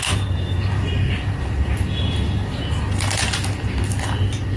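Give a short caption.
Plastic 3x3 Rubik's cube being turned by hand: irregular clicking and clacking of its layers as they rotate, over a steady low hum.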